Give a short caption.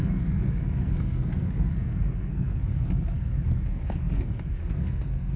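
Toyota Corolla XLi's four-cylinder petrol engine running smoothly at low revs while the car drives slowly, a steady low hum with road noise heard from inside the cabin. It runs without misfiring now that a loose ignition connector ('grip') has been refitted.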